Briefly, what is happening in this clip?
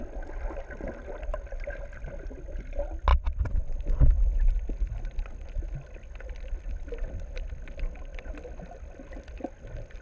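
Muffled underwater ambience heard through a camera housing: a steady low rumble of moving water with a faint high whine. Several sharp knocks stand out.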